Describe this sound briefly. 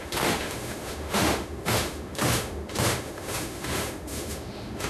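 Plastic-wrapped cardboard shipping box being cut and torn open by hand: irregular scrapes, rips and clicks of wrapping, tape and cardboard.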